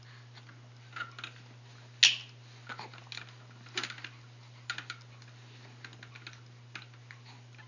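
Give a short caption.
Plastic rings and toys on a baby play gym clicking and rattling irregularly as an infant grabs and shakes them, with a steady low hum underneath.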